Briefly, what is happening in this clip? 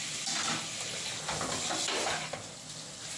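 Kitchen tap running steadily into a sink while dishes are washed, with frequent clinks and clatters of plates and glasses being rinsed and set down.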